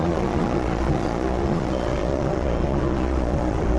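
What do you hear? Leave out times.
Steady low rumble and hum of an MBTA Blue Line subway train at an underground station platform.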